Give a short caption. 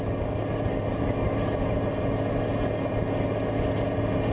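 Case IH 5230 tractor's diesel engine running steadily under load, pulling a field cultivator through the soil.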